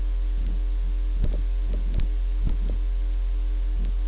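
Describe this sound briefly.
Loud, steady low electrical mains hum on a blank audio track, with faint clicks scattered through it.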